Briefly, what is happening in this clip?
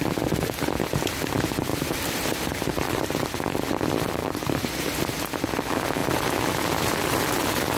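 Heavy rain falling steadily, a dense patter of close drops.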